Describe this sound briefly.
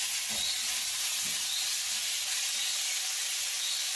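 Crushed shallots, green chillies, ginger, garlic and curry leaves sizzling in hot oil in a stainless steel pan, while a spatula stirs them and scrapes and knocks against the pan a few times.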